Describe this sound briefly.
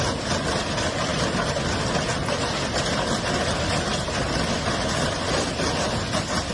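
Freight train of autorack cars rolling slowly past just below.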